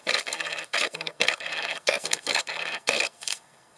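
A rolled-up newspaper being unrolled and opened out by hand: a quick run of crackling paper rustles that stops about half a second before the end.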